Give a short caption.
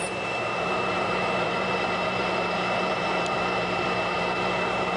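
Stain-removal spotting machine running with a steady drone, a constant high whine over a low hum, while a stain is worked out of a white sweatshirt.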